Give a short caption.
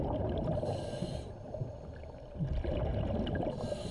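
A scuba diver breathing through a regulator underwater.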